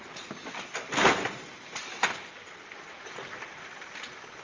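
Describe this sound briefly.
Automatic carton wrapping machine running with a steady mechanical clatter and hum.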